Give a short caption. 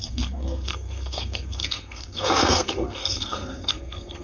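A person eating very spicy instant noodles.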